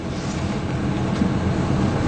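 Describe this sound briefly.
Den Oudsten Alliance B96 city bus running on its ZF gearbox.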